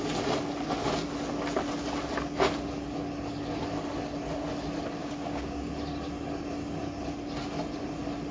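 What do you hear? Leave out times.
Electric forge blower running with a steady hum, feeding air to the charcoal fire. Over it come occasional clinks and scrapes of metal.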